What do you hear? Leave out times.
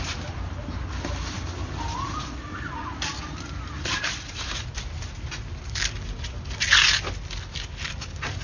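Dry corn husks rustling and tearing as ears of white corn are handled and a husk is stripped back by hand.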